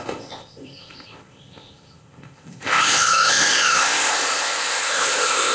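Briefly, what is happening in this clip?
Corded electric drill boring into wood: a few light knocks.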